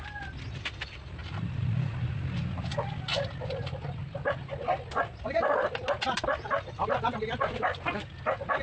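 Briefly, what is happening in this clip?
Chickens clucking in runs of short calls, mixed with clicks and knocks from plywood boards being clamped with locking clamps onto a tubular steel chair frame.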